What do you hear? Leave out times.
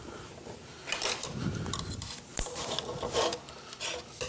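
VHB double-sided tape being pulled off its roll and pressed along an aluminium sheet: rubbing and scraping handling noises with a few sharp clicks.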